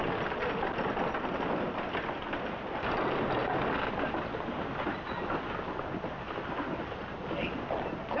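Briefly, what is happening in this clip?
A horse-drawn wagon rattling along a dirt street, with hoofbeats and faint voices, on a noisy old film soundtrack.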